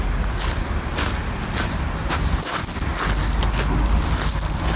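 Footsteps crunching on loose gravel at a walking pace, about one or two steps a second, with one louder step about two and a half seconds in.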